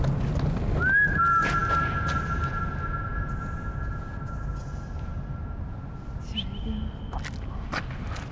Soundscapes > Indoors
Inside Niemeyer's Dome (Tripoli - Lebanon)
Recorded in Tripoli (Lebanon). 2016. Sony PCM D50 <3
ambient, creepy, experimental, Niemeyer, voice, weird